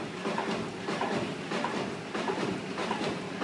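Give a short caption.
Paper creasing and folding line running: an R50/14 creasing machine fed by a Baumfolder high-pile feeder passes sheets straight into a Heidelberg Ti 56 folder. Its strokes make an even, rapid clatter over a steady hiss.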